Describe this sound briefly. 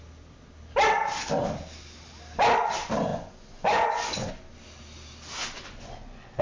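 Four-and-a-half-month-old Doberman pinscher puppy barking over and over in a play bow, a sign that she wants to play.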